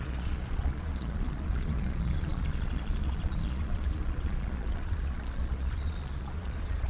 overath, immekepplerteich, small bridge, bells - overath, immekepplerteich, small bridge, bells 02
früher abend, auf brücke über kleinem fluss, wasserplätschern, flugzeugüberflüge (anflugschneise flghf köln/ bonn), kirchglocken, strassenverkehr
soundmap nrw - social ambiences - sound in public spaces - in & outdoor nearfield recordings